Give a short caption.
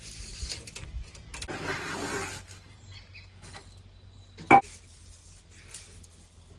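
Materials being handled and shifted around a woodshed: a run of scrapes and rustles, with separate knocks and clatters.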